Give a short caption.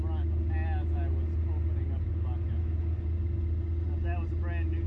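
Kobelco excavator's diesel engine running steadily under load with a constant hydraulic pump whine, heard from inside the cab. Loose rock and dirt clatter in two bursts as the bucket scoops and dumps into a dump truck bed.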